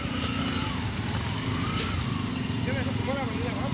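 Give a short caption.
Roadside traffic noise with background chatter, cut through by short vehicle horn toots.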